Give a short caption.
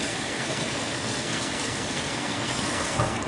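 A brush scrubbing a metal motorcycle engine-mount bracket in degreaser with quick back-and-forth strokes.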